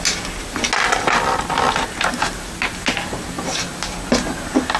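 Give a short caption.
Light scattered clicks and taps of a network hard-drive enclosure being turned over and set down on a silicone work mat.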